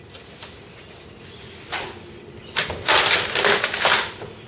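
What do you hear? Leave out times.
Knocks, clatter and cracking as a two-part wing mould is pried apart with a screwdriver along its seam to release the cured composite wing.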